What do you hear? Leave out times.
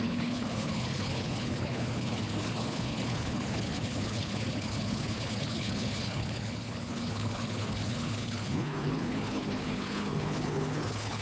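Top Fuel dragster's supercharged nitromethane Hemi V8 idling.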